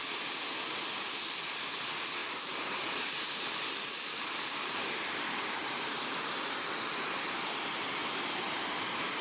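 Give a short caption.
Oxy-fuel cutting torch burning with a neutral flame, a loud steady hiss that does not change, as it heats an aluminum plate for brazing.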